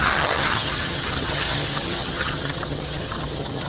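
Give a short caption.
Steady hiss and crackle of a worn old recording, with a low hum and occasional soft rustles of clothing being handled.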